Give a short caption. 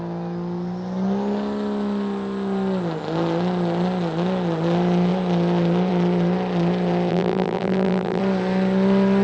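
Competition pulling truck's engine running hard at high revs under load, its pitch wavering.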